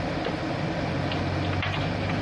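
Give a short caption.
A steady low hum of a distant engine in the background, swelling and fading.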